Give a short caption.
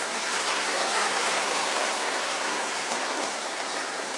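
Audience applauding.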